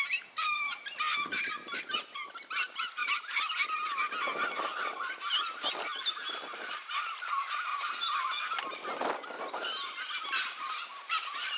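A pack of beagles baying on a rabbit's trail, many voices overlapping without a break, played fast-forward so the calls come out quick and high-pitched.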